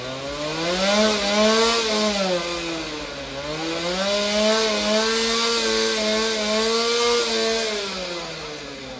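Small vintage motorcycle engine revved hard into a sound-level meter for a loudness measurement: it revs up, drops back, then revs up again and holds for about four seconds before falling back toward idle near the end. The reading afterwards is 116.9 dB.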